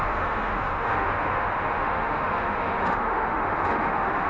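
Steady rushing in-flight cabin noise of an Airbus A380, with two light clicks late on.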